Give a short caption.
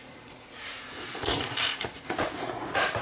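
Irregular clicks, knocks and clatter of a plastic LED sign housing being handled and unscrewed with a screwdriver, the case halves knocking as the housing is opened.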